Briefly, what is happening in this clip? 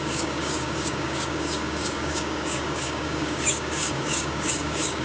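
Electric nail drill running quietly with a white cone bit, filing gel on the nail extensions.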